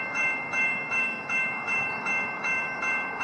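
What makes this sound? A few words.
crossing bell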